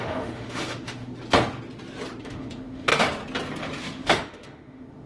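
Metal baking sheet of cookies taken out of the oven and set on an electric stovetop's coil burner: rustling and scraping, with three sharp clanks about a second or two apart.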